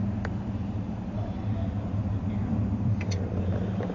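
Background din of a busy indoor exhibition hall: a steady low hum with faint distant voices, broken by a few sharp clicks.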